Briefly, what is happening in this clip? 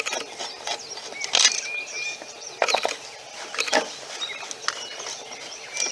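Screwdriver turning out the small screws of a 1994 Chevy Cheyenne's front turn-signal lamp: scattered sharp clicks and light scraping of the tip in the screw heads, with a few faint high chirps.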